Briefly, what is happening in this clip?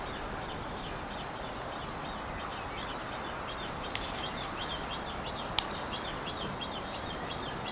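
Outdoor lakeside ambience: a steady hiss with many quick, high bird chirps over it and a few sharp clicks.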